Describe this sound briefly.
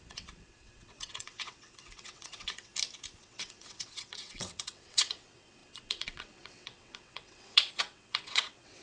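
Irregular small metallic clicks and taps of pliers and metal parts as a snap ring is worked out of the clutch adjustment screw in a Harley-Davidson Sportster's primary cover.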